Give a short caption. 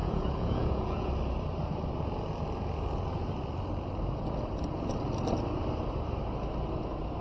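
Steady low rumble of a vehicle's engine and road noise, riding slowly in street traffic.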